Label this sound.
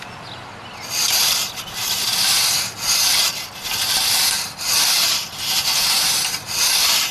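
rake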